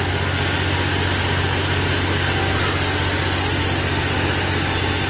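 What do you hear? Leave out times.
Homemade bandsaw sawmill running steadily, its motor giving a constant loud drone.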